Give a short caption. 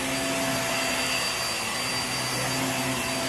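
Hoover React Powered Reach upright vacuum running on carpet.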